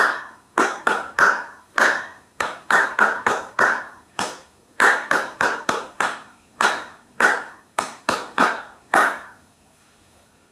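One person clapping hands, about twenty sharp claps in an uneven rhythmic pattern with short runs of quick claps, clapping out a rhythm. The clapping stops about nine and a half seconds in.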